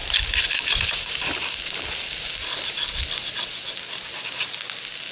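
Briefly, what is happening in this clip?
An egg frying in a hot carbon steel pan.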